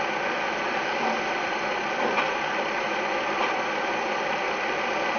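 Steady running noise of a passenger train ride, with a few faint clicks.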